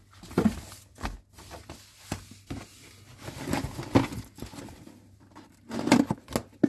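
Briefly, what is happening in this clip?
Rustling and crinkling of packaging. Magazine pages are handled, a cardboard parts box is torn open, and clear plastic bags crinkle around moulded plastic parts as they are unwrapped, with scattered knocks and clicks.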